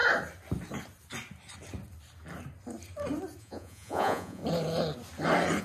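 Puppies growling at each other while play-fighting, in several rough spells from about three and a half seconds in. Before that, light clicks and scuffs of their claws on the tile floor as they scramble about.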